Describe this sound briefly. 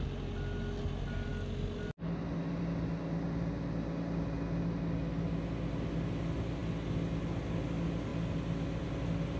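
Boatyard travel lift's engine running steadily.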